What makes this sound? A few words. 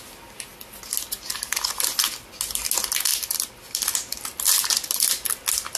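pack wrapper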